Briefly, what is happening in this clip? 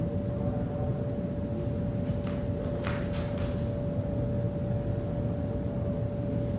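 Steady mechanical hum of the room's wall-mounted air conditioners, with one constant whining tone.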